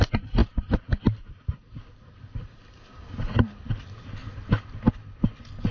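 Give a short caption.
Flip-flop sandals slapping on wet sand.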